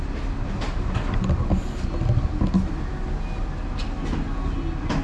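Steady low machine rumble with a wavering hum, and a few faint clicks.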